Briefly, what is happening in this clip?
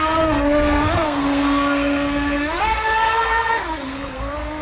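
Motor of a small balsa-wood V-hull radio-controlled speedboat running at speed on the water, with a steady high-pitched tone.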